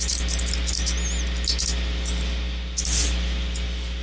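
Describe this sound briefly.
Computer keyboard being typed on: a quick, uneven run of faint key clicks over a low steady hum, with a few single clicks later on.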